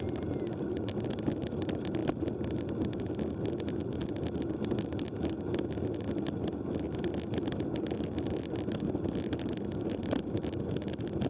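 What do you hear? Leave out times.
Wind rushing over the microphone and a steady hum of tyres on the road during a road-bike ride, with frequent small clicks and rattles.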